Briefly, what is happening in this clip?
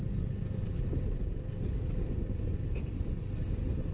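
Steady low rumble of a moving motor vehicle: engine noise mixed with wind buffeting the camera's microphone while driving along a road.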